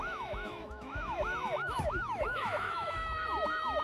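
Police siren on a fast up-and-down cycle, about three sweeps a second. About two and a half seconds in, a second steady siren tone joins and slowly slides lower.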